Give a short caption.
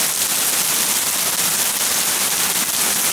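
Gentle rain falling steadily: an even hiss scattered with many faint raindrop ticks.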